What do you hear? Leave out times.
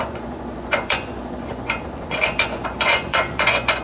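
3/8-inch bolts, washers and flange locking nuts being fitted by hand into a steel rock-slider bracket: scattered metallic clicks and clinks in small clusters.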